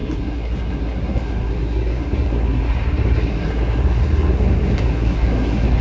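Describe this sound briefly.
Cab of a Newmar Dutch Star diesel-pusher motorhome rolling slowly: a steady low engine and road rumble that grows gradually louder.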